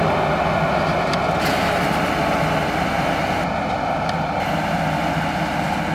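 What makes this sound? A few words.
combine harvester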